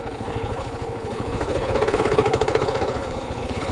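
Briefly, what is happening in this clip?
Dual-sport motorcycle engine heard faintly while riding slowly over a rough dirt track, swelling and easing several times with the throttle, with a few sharp knocks from the bumpy ground.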